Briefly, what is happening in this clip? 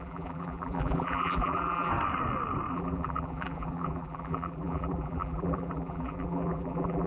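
Fat-tire electric bike riding on asphalt.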